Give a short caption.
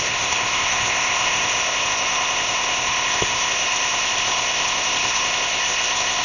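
Ryobi cordless power tool's motor running continuously with a steady whine while a spray of water hisses over it, its exposed battery board under water during a water-resistance test.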